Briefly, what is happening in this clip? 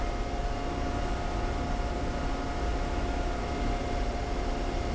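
Loud, steady drone of a frac blender's heavy machinery heard from inside its control cab: a deep rumble with a steady whine over it.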